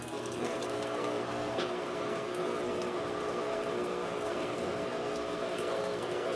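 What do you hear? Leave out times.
Whirlpool top-load washing machine starting its spin.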